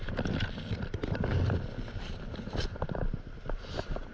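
Wind buffeting the microphone, with a run of irregular knocks and clicks from a fishing rod and gear being handled on a paddleboard.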